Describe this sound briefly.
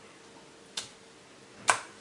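Pieces of raw pork spare rib being placed into a stainless steel mixing bowl: about seven short, wet taps and clicks at uneven intervals.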